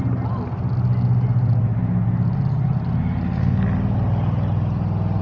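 A loud, steady low rumble that continues throughout, with a brief faint voice near the start.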